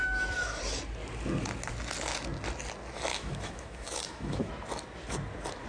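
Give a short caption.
Close-miked eating: crisp crunches and moist smacks of a lettuce-and-noodle wrap being bitten and chewed, and a noodle strand slurped.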